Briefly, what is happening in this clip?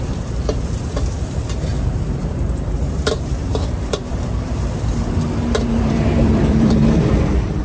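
Seafood pad kra pow stir-frying in a wok: a steady sizzle, with several sharp clicks of the spatula striking the pan as the food is tossed.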